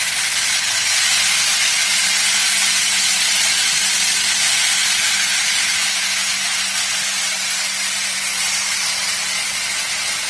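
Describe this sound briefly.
Self-suction hammer mill running, with a loud, steady rushing hiss over a constant machine hum.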